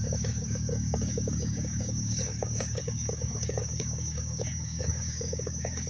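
Many soft, irregular taps of soccer balls being touched by several players' feet on grass, over a steady high insect drone and a low rumble.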